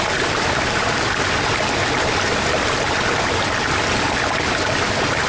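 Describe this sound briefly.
Stream water rushing with a steady, even sound that does not change.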